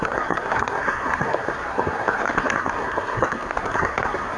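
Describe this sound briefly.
Horse hooves clopping at a walk on a tarmac lane, as short irregular knocks, over a steady background hiss.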